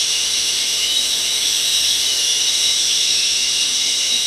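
JH Transforming Chopper (J288), a small three-channel coaxial RC helicopter, in flight: a steady high whir from its motors and counter-rotating rotor blades.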